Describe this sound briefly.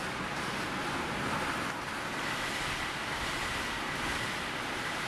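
Steady machinery noise of an angle-steel section rolling mill's conveyors and roller tables running, with a faint high whine that comes and goes.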